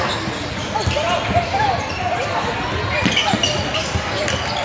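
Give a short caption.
Basketball being dribbled on a hardwood gym floor during play, amid shouting voices of players and spectators in a reverberant gym.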